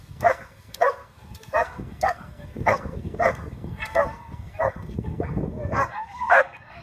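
A dog barking over and over, a little under two barks a second, with a steady low rumble underneath.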